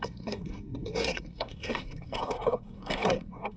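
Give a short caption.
Close scraping, rustling and clicking among dry leaf litter.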